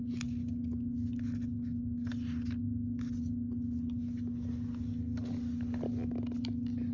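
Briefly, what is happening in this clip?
Short rustles and scrapes of paper and cardboard as hands rub a foam-and-cardboard collagraph plate onto paper and handle it, over a steady low hum.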